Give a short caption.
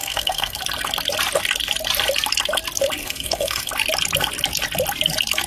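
Nature recording of running water: a steady trickling with many small drips and splashes.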